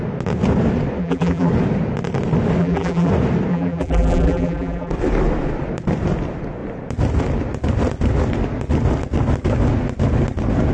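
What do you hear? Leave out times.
Daytime fireworks: aerial shells bursting into clusters of small report charges.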